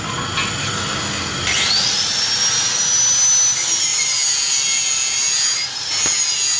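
Small high-speed rotary grinder spinning up about one and a half seconds in to a high whine and grinding metal at a motorcycle exhaust pipe, throwing sparks. Its pitch sags and wavers as it bites, with one sharp click near the end.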